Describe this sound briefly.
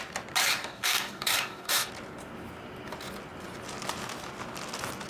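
Flat reed lashing being drawn through the weave and pulled tight around a reed basket rim: short scraping, crackling rustles that come in clusters with pauses between.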